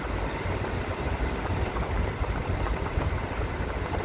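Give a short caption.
Steady rumble of a car on the move, engine and tyre noise.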